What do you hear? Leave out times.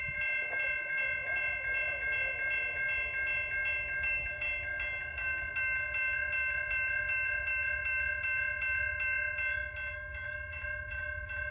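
Railroad grade-crossing warning bell ringing in a rapid, even rhythm as a diesel freight locomotive approaches.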